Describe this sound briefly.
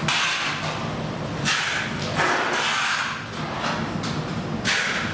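Factory-floor noise.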